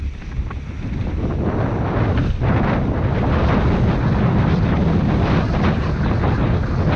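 Wind rushing over a helmet-mounted action camera's microphone as a mountain bike runs fast down a dirt trail, with tyre rumble and short knocks from the rough ground. It gets louder about one and a half seconds in.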